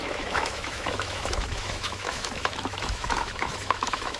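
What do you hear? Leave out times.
Plastic toy truck and trailers pushed through shallow stream water, with steady splashing and sloshing and many small clicks and rattles from the plastic toys and gravel.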